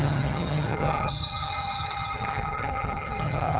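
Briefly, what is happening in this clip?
Basketball game on a hardwood court: a ball bouncing, with short knocks and indistinct players' voices calling out, echoing in a large hall.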